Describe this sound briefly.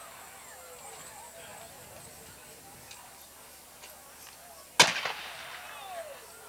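Ceremonial gun salute fired by a firing detail.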